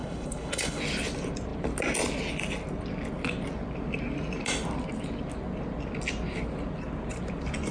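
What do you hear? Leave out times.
Close-miked eating: chewing and biting, with a spoon and fork scraping and clinking against a glass dish, giving many short sharp clicks throughout. A steady low hum sits underneath.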